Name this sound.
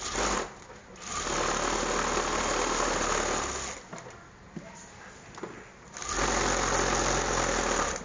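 sewing machine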